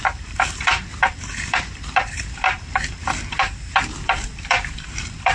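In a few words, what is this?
water buffalo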